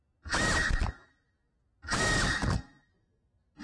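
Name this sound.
drone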